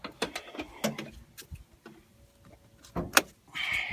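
Mitsubishi Eclipse convertible's door being opened: a few light clicks of handling, a sharp latch clack about three seconds in, then a brief rustle as the door swings open.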